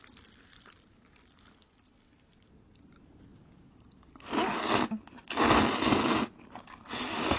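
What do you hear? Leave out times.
Light clicks of wooden chopsticks against a ceramic plate.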